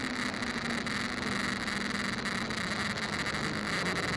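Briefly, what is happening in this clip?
SK450KK2 quadcopter's electric motors and propellers whirring, heard through its onboard camera, the pitch wandering up and down with the throttle.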